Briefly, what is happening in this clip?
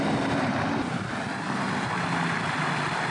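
Ram 3500's 6.7-litre Cummins turbo-diesel engine revving up and down as the pickup drives through deep mud, over a steady rush of tyres in the mud.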